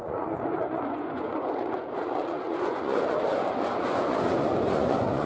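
Jet engine of an RAF F-35 Lightning flying past, a loud steady rush of jet noise that grows louder over the last couple of seconds.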